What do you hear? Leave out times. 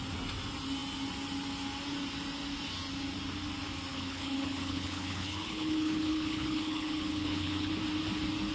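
JCB 205 tracked excavator's diesel engine running steadily under load while the bucket digs soil.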